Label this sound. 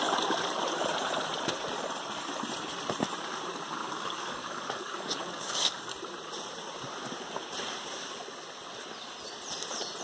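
stream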